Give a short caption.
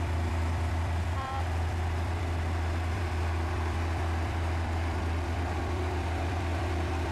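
Diesel engine of heavy earthmoving machinery running steadily at a constant speed, with no clear revving.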